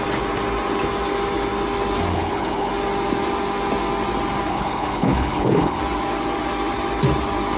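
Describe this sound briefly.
Pedersen outsole stitching machine: its motor hums, a few single strokes click.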